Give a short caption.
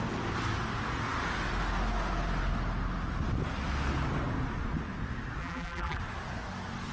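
A road vehicle's engine running close by, with road and traffic noise and a low rumble.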